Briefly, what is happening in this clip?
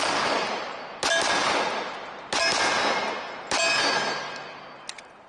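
Pistol shots from a Commander-size 1911 fired at a steady pace.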